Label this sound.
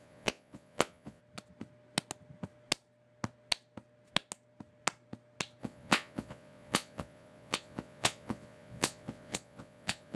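clicking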